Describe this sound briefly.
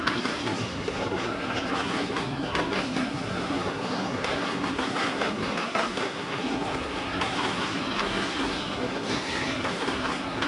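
Double-stack intermodal train rolling past close by: a steady rumble with wheels clattering over the rail joints.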